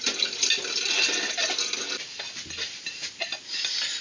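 Hot water being tipped off a dinner plate that it has just warmed, splashing and dripping into a sink, with small clicks.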